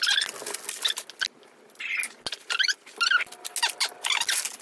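Fast-forwarded audio: children's voices and the handling of kit parts sped up into high, squeaky chipmunk-like chatter broken by quick clicks.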